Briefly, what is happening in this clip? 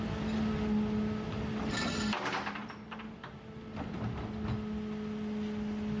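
Mercedes Econic 2635 garbage truck running.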